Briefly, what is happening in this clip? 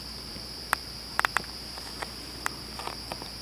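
Steady high-pitched chorus of night insects, with about fifteen sharp clicks and taps at irregular intervals.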